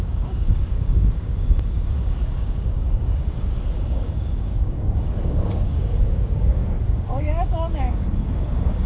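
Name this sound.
wind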